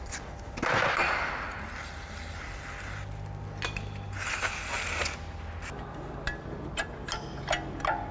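A sharp metal clank about half a second in, then a short aerosol spray hiss midway as the brake pad retaining pin and clip are sprayed. Near the end comes a run of light metal clicks as the pin and clip are fitted back into the four-piston brake caliper.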